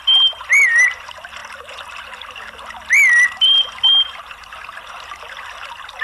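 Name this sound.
thrush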